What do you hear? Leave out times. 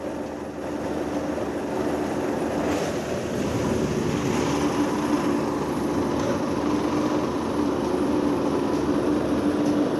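Plasser ballast tamping machine running: a steady engine-and-hydraulic drone with a strong even hum.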